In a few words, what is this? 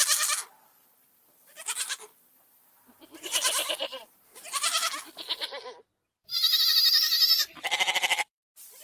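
goat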